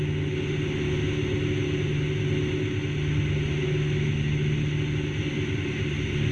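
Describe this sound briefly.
Citabria 7ECA's four-cylinder Lycoming engine and propeller running steadily in flight, heard from outside the cabin with a steady rush of air.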